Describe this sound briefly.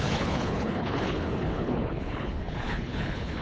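Shore break crashing and whitewater churning right around a surfboard being paddled out, with water and wind rushing over a low action camera's microphone.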